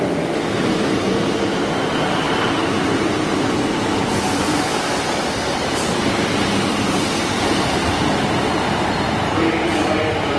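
Northern Class 153 diesel multiple unit running past along the platform: a steady mix of underfloor diesel engine and wheels on the rails.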